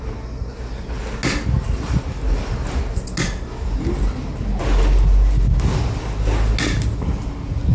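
Three sharp metallic clicks, a couple of seconds apart, as steel cuticle nippers are worked on with small pliers, over a low steady rumble.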